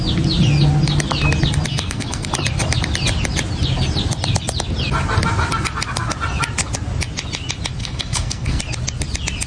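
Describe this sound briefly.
Pliers pinching and crushing the opened metal casing of a spent AA battery, a run of small clicks and crunches as the black powder is squeezed out.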